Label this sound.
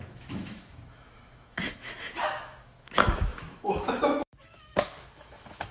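cat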